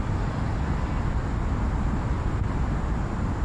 Tolleson Park, McCauley Rd, Smyrna, GA, USA - Quiet Day At The Park
The ambience of a quiet park. There were some people bumping a volleyball around in the distance, as well as some people around the public pool behind the recorder.